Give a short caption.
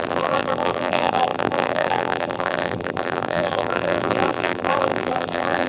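Fight crowd, many voices shouting and talking over one another at an even level during a clinch.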